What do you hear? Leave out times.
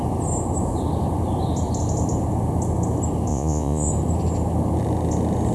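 Outdoor ambience.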